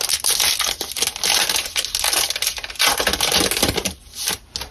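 Plastic wrapper of a baseball card pack being torn open and crinkled, an irregular crackling that thins out after about four seconds.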